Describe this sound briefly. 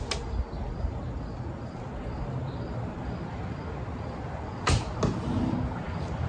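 A traditional longbow shot.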